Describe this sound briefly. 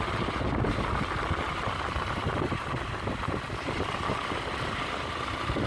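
Road noise from a moving vehicle, with wind buffeting the microphone in irregular gusts.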